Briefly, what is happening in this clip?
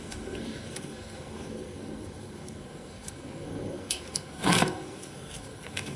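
Shimano XT 11-40 bicycle cassette sprockets being slid by hand onto a rear wheel's freehub body: faint scattered metallic clicks.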